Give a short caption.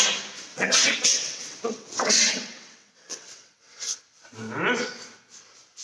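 Sharp, forceful breaths and short grunts, about six or seven, each timed with a punch as a karate fighter shadow-boxes a combination in the air.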